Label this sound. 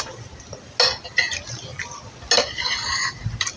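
cutlery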